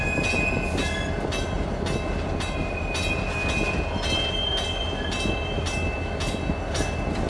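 Inside the cab of a moving EMD SD40-2 diesel-electric locomotive: the 16-cylinder two-stroke diesel runs with a steady low drone while the wheels click over rail joints about twice a second. Short high-pitched squeals come and go over the top.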